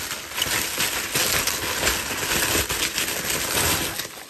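Plastic bubble wrap crinkling and rustling as it is handled and pulled open, with many small crackles. It dies down near the end, followed by a short low bump.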